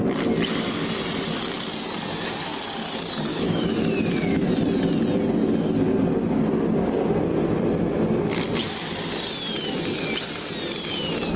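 Corded Makita electric drill run twice in short bursts, each time starting suddenly and then spinning down with a falling whine. A steady machine hum runs underneath.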